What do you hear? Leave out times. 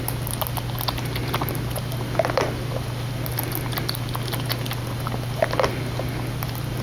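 Young jackrabbit suckling milk from a plastic feeding bottle: a run of small sucking clicks and smacks.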